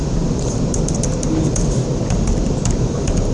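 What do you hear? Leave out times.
Computer keyboard keys clicking in irregular runs of keystrokes with short pauses between them, as a command is typed.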